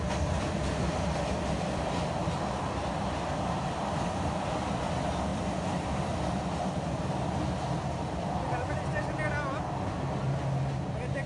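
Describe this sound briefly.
Passenger train running along the line, heard from inside the carriage: a steady noise of the wheels on the rails that does not let up.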